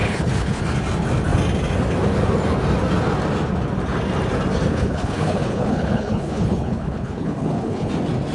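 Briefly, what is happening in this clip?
Freight train of empty open-top steel gondola cars rolling past at close range, the wheels rumbling steadily on the rails.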